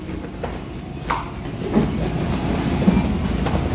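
Two grapplers in cotton gis scuffling on a padded mat, with a few soft thumps and shuffles as one drops to his back, over a steady low room rumble.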